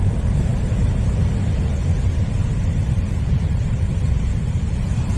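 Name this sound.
wind and surf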